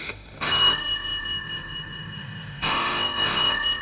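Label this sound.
telephone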